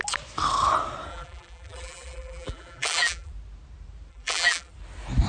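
Two camera shutter clicks, like a phone taking photos, about a second and a half apart.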